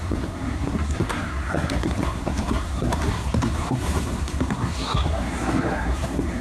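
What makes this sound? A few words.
horse hooves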